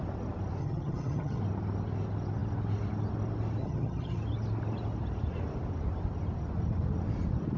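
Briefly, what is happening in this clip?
Outdoor background dominated by a steady low hum.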